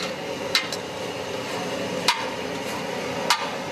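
Metal spatula knocking against a metal cooking pan while cooked mutton offal is scooped and served: four sharp metallic clanks about a second apart, the last two loudest, over steady street-stall background noise.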